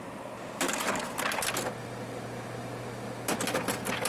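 Kodak Carousel slide projector running with a steady fan hum, and two clusters of rapid mechanical clicks, about a second in and again near the end, as it changes slides.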